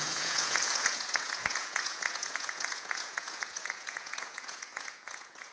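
Audience applauding, many hands clapping, gradually fading away toward the end.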